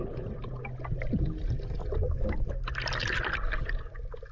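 Muffled underwater sound heard through a submerged action camera: water moving and gurgling, with scattered small clicks, a steady low rumble and a louder gurgling burst a little past three seconds in.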